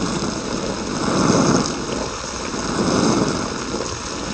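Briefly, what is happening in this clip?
Garden hose spraying water onto a roll-top dry bag lying in a puddle.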